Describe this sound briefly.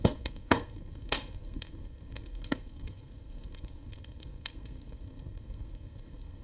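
Wood logs burning in a fireplace: a steady low rumble of flames under sharp crackles and pops at irregular intervals.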